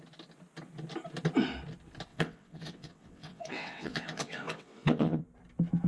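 Irregular clicks, knocks and scraping of hands handling a garbage disposal at its sink mounting ring, with a sharper knock about four and a half seconds in.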